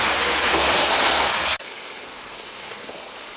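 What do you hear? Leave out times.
Fast river current rushing along the bank.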